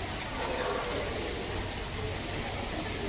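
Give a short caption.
Steady background ambience: faint, indistinct murmur of distant voices over an even hiss and a low hum.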